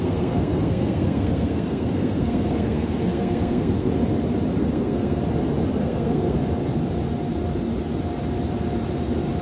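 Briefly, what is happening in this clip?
Car wash tunnel dryer blowers running: a loud, steady roar with a constant whine, heard from inside the car cabin.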